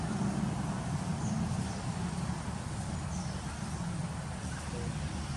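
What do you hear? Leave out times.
Steady low rumble of vehicle traffic.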